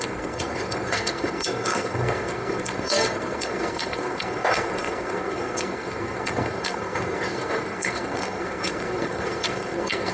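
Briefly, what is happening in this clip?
Scattered light clinks and taps on a brass plate and steel bowls as rice and curry are mixed and eaten by hand, at irregular intervals with a few louder knocks.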